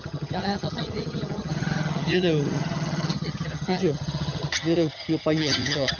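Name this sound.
motorcycle engine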